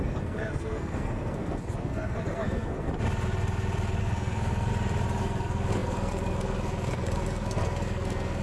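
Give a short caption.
Auto-rickshaw engine running as it drives along, heard from inside the cab.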